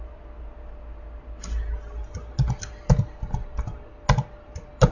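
Computer keyboard being typed on: after a quiet start, a run of irregular keystrokes begins about one and a half seconds in.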